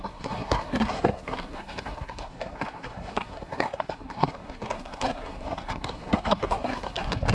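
Horse's hooves clip-clopping and scraping on rock in an irregular run of knocks while the horse picks its way down a steep, rocky descent.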